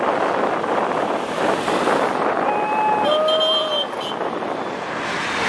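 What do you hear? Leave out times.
Road noise of a military convoy of wheeled armoured vehicles passing on a highway, with wind buffeting the microphone.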